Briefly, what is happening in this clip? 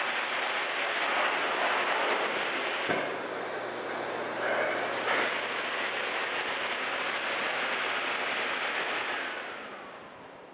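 Electric horse-grooming machine running.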